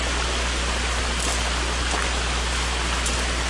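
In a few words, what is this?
ambient noise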